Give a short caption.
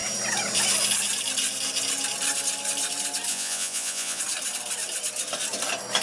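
Metal clinking and scraping of hoist chains and a steel truck axle being handled.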